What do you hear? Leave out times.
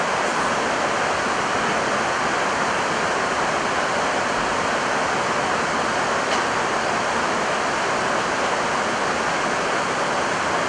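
Steady rushing noise inside an Airbus A320 cockpit in flight: airflow over the nose and windscreen mixed with the air-conditioning, even and unchanging.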